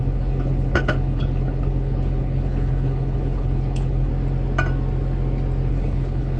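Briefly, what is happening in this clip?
Glass lab beakers clinking now and then as recovered silver is moved from a large beaker into a smaller one, over a steady low hum.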